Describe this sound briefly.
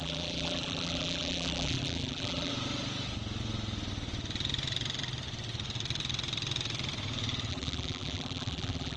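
Honda Rancher 420 ATV's single-cylinder engine running steadily under way on a muddy trail.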